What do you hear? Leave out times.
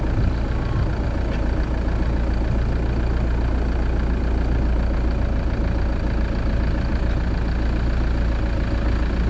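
Vehicle engine starting.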